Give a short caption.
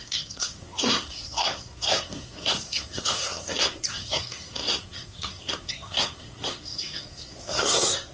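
Close-up chewing and crunching as a person eats raw cucumber and rice by hand.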